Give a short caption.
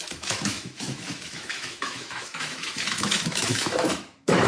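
Rapid clicking and tapping of a small dog's claws and paws, with footsteps, on hardwood stairs as it climbs.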